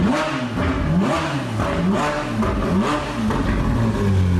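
Ferrari 458's flat-plane-crank V8, running on its stock exhaust. It is revved in about four quick throttle blips, each pitch rising and falling, then settles to a steady idle near the end.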